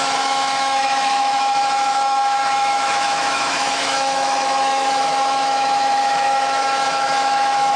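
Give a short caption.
Electric-motor-driven wood sawdust machine (log crusher) running steadily while it turns wood into sawdust: a constant high whine over a loud rushing noise, with no let-up.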